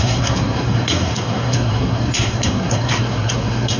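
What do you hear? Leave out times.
Close-miked chewing of a mouthful of sausage, cucumber, red onion and rice: sharp wet mouth clicks and crunches at irregular intervals over a low steady hum.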